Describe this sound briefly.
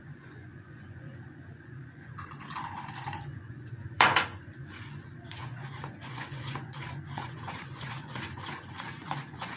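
Wet gram-flour (besan) batter being stirred by hand in a plastic bowl: a continuous wet stirring sound with many small clicks.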